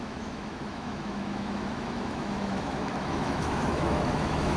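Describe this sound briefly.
Single-deck bus driving past close by, its engine running with a steady low hum that grows louder as it nears.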